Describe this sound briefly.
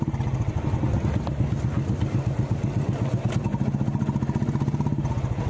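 Royal Enfield Classic 350's single-cylinder engine running through an aftermarket Indori silencer on a moving motorcycle, heard close to the silencer tip: a steady string of deep exhaust thumps, the 'dug dug' beat that this silencer is fitted for.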